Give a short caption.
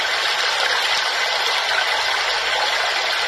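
Waterfall: a steady rush of falling water, bright and hissy with little low rumble.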